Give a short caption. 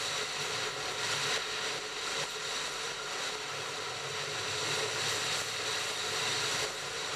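Steady running noise of a train in motion.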